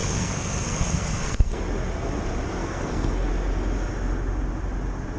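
Steady outdoor street noise, a hiss and low rumble of wind on the microphone and traffic, with a single sharp click about one and a half seconds in, after which the background changes abruptly.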